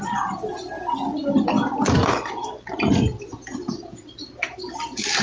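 Hands handling a dryer's run capacitor and its wire connectors. There is faint fiddling throughout, a sharp click about one and a half seconds in, another knock about a second later, and a short scraping rustle near the end.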